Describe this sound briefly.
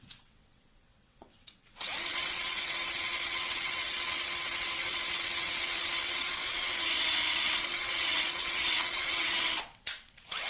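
Handheld power drill spinning a foam polishing pad over three carom billiard balls in a felt-lined bucket, a ball-cleaning machine at work.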